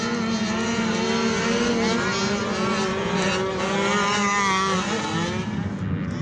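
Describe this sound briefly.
Youth ATV race engines on a dirt motocross track, revving up and down through the gears.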